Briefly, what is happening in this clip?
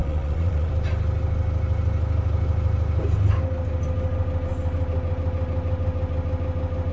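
JCB 3DX backhoe loader's diesel engine idling steadily, heard from inside the cab: a constant low rumble with a steady whine above it, and a few faint clicks.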